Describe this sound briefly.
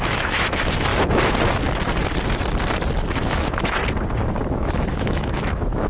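Strong gusty wind of a dust storm buffeting the phone's microphone: a loud, steady rumble that swells with the gusts.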